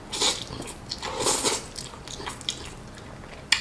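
A person eating instant ramen noodles off chopsticks: two loud slurps about half a second and one and a half seconds in, with chewing between, and a sharp click near the end.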